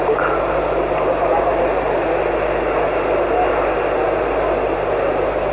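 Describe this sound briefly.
Steady murmur of a large crowd in a sports hall, many voices chattering at once with no single voice standing out.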